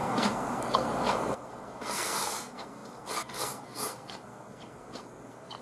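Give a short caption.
Close-up eating sounds: chewing, with small clicks of chopsticks against a rice bowl and a few breathy sniffs.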